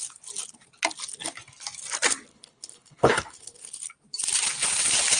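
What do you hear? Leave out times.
Packaging rustling and crinkling in short bursts as a spray bottle is worked out of its dark wrapping.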